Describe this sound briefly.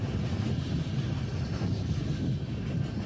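Freight train tank cars rolling past at a steady speed: a continuous low rumble of steel wheels on rail, heard from inside a car.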